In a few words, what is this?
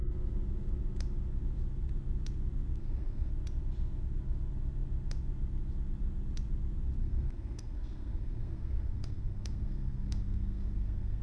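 rumble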